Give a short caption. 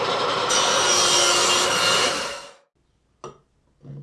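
Angle grinder with a cut-off disc, mounted on a sliding miter stand, cutting a metal tube. First a run of knocks and clicks as the tube is set and clamped.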